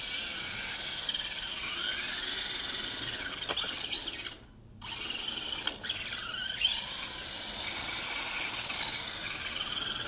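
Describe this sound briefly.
Radio-controlled truck driving and drifting on pavement: its motor whines up and down in pitch with the throttle, mixed with tyre squeal. The sound cuts out briefly a few times.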